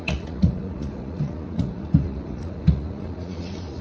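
Wooden spoon knocking lightly against a nonstick pan while stirring sliced carrots and chayote in melted butter: about six soft, short taps in the first three seconds, over a faint steady hum.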